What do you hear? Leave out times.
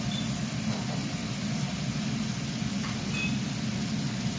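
Food sizzling and frying on a hot flat iron griddle, stirred and scraped with metal spatulas, with sharp clicks of the spatulas on the metal, over a steady low hum.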